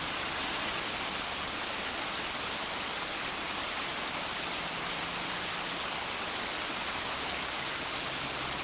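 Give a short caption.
Small waterfall splashing and rushing steadily over boulders, an even, unbroken hiss of falling water.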